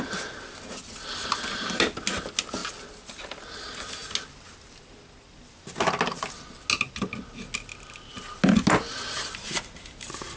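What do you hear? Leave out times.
Clicks, knocks and clatter of plastic and metal parts as a cordless angle grinder's motor housing is handled and worked apart to free the armature.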